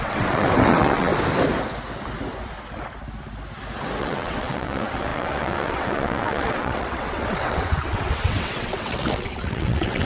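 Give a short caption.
Small ocean waves washing up onto a sandy beach and draining back in shallow water.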